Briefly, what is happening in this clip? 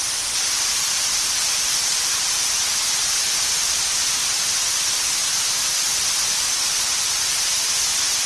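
Waterfall rushing: a steady, even hiss, mostly high-pitched with little low rumble.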